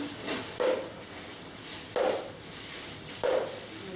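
Magnetic darts hitting a magnetic dartboard: three sharp clacks, evenly spaced a little over a second apart.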